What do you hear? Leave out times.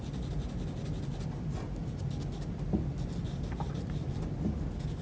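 Graphite pencil sketching lightly on drawing paper: faint scratchy strokes in several short runs, over a low steady hum.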